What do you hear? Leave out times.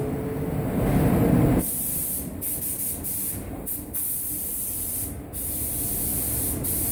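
Air-fed paint spray gun hissing as it sprays paint onto car doors. The spray runs in long passes, broken by short gaps when the trigger is let off.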